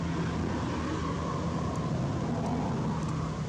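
Steady low mechanical rumble in the background, with no break or change.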